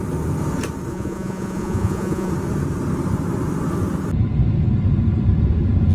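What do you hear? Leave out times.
Boeing 777-300ER cabin noise.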